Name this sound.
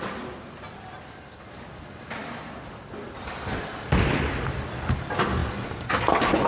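bowling ball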